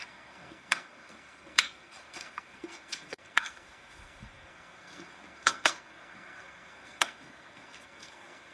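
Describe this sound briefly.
Enamel plates, a metal serving pan and cutlery clinking and knocking as food is served out.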